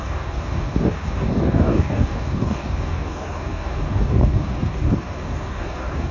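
Wind buffeting the microphone: a steady low rumble with irregular gusty surges.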